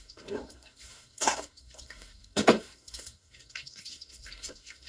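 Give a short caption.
Cooking clatter at a gas stove: scattered knocks and clinks of a wok, pots and utensils being handled.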